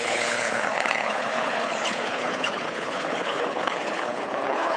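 Rallycross Supercars racing past at high revs: a steady, dense engine and tyre noise with scattered sharp cracks.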